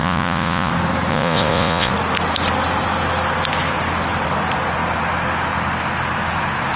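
Steady noise of interstate highway traffic. A few sharp clicks about two to four seconds in come from a dog chewing a stick.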